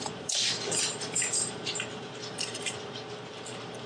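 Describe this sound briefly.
An egg being cracked over a plastic food processor bowl: a couple of sharp clicks.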